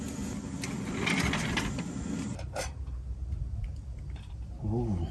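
Handling of camp breakfast gear: a plastic bag rustling, then a light click of a small camping pot and lid, over a steady low hiss that cuts off abruptly about halfway.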